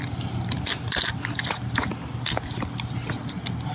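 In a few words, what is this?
plastic toy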